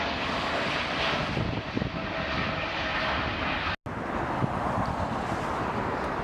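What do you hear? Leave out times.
Boeing 787 airliner's jet engines at takeoff thrust on the takeoff roll: a steady roar carrying a high whine.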